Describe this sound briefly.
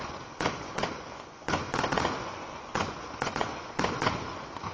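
Aerial firework shells bursting: a rapid, irregular series of sharp bangs, each with an echoing tail.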